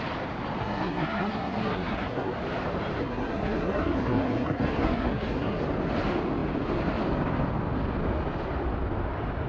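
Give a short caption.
Boeing 787-9 Dreamliner's GEnx turbofan engines: a broad jet rush as the airliner comes in to land and touches down.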